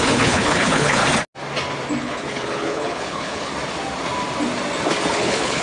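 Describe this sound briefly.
Steam locomotives running along the track: a dense, steady din of wheels on rails and working engine.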